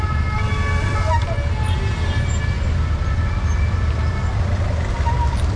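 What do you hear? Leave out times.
Emergency vehicle siren sounding in city traffic.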